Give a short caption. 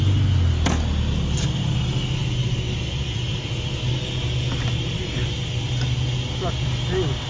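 A vehicle engine idling with a steady low hum, with scattered sharp metallic clicks from sockets and hand tools being handled at a truck wheel hub.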